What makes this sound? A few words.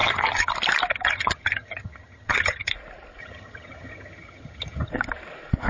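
sand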